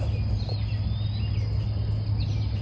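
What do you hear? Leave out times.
Riverside ambience.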